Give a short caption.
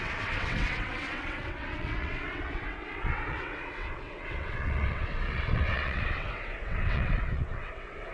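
Kingtech K85 G4 turbine of a Hangar9 MB-339 model jet in flight: a continuous jet rush whose tone sweeps up and down as the plane moves across the sky. It grows louder.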